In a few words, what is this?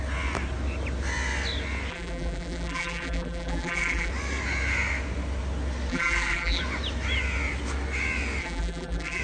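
crow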